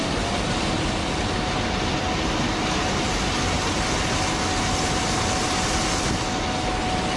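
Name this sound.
machinery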